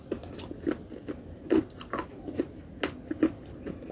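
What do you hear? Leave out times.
Close-up mouth sounds of a person chewing and biting ice cream with a gritty clay paste: soft wet chewing.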